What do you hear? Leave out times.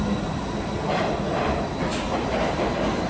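R68 subway train rolling into the station: a rumble that grows louder as it approaches.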